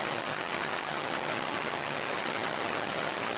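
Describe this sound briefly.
River rapids rushing over boulders: a steady, unbroken rush of fast-flowing water.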